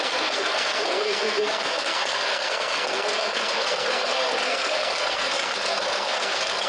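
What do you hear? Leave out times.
Superstock pulling tractor's diesel engine running at full power through a pull, loud throughout.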